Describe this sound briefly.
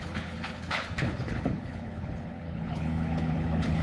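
Volvo demolition excavator's diesel engine running.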